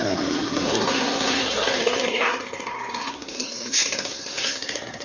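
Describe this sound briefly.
Mitsubishi 26cc two-stroke brush cutter engine running.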